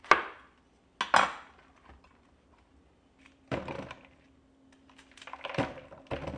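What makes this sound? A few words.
tap water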